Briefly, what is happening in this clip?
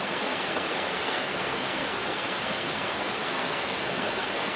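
Steady rushing of water, an even hiss.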